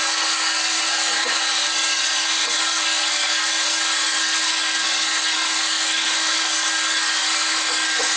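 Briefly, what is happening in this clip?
Electric drill spinning a degasser stick in a bucket of fermented wash, stirring out the dissolved gas.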